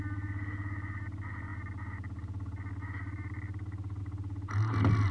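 A steady low mechanical hum with a fast ticking. About four and a half seconds in it swells into a brief loud burst with a falling tone, then stops.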